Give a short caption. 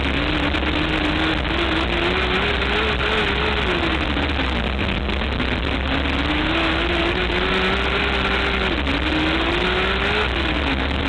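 Onboard sound of a wingless 600 micro sprint car's 600cc motorcycle engine running loud on a dirt oval.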